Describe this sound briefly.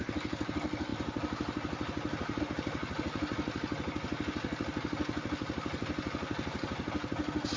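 28 hp diesel engine running steadily, driving a mobile sawmill's circular saw.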